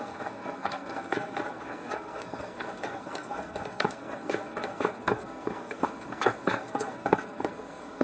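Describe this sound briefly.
A utensil stirring thick starch batter fast in a stainless steel pot, with quick, uneven clicks and scrapes against the pot over a steady hum.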